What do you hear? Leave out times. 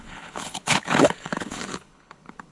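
Scratchy rustling and scraping of thin snare wire being wound tightly around a tree.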